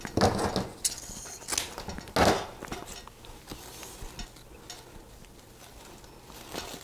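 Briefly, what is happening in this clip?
Scissors snipping ribbon ends.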